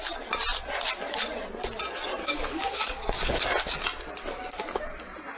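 Wooden chopsticks repeatedly clicking and scraping against a bowl while picking at braised meat, a rapid run of short taps.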